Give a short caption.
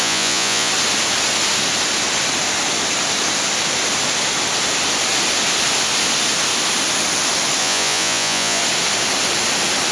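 Floodwater pouring over a river weir in spate after heavy rain: a loud, steady rush of churning white water.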